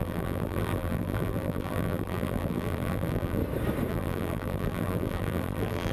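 Honda CBR 125R's single-cylinder four-stroke engine running at steady highway speed, mostly buried under a heavy, even rush of wind on the microphone.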